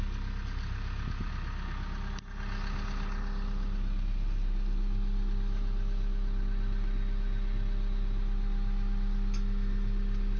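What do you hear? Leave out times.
Diesel engine of a Cat CW34 pneumatic-tyred roller idling steadily.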